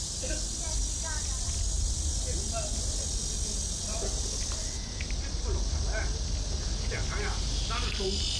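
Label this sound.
cicadas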